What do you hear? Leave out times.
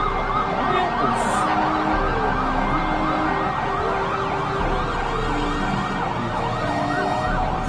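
Several emergency-vehicle sirens sounding at once, overlapping fast yelping sweeps and slower rising-and-falling wails, without a break.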